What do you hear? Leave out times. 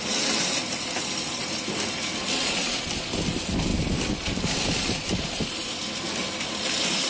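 Photocopier mechanism running: a continuous whirr and clatter of rollers and gears.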